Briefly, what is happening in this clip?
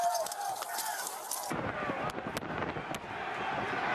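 A crowd of rioters shouting and yelling in a close-quarters clash with police, with scattered sharp knocks and bangs.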